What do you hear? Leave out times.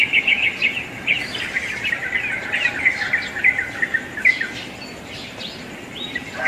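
A flock of peach-faced lovebirds chirping and chattering steadily.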